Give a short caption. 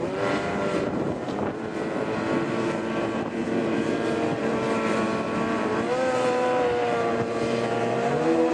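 Two sport motorcycles at a drag-strip start line, engines revved in bursts so the note rises and falls repeatedly.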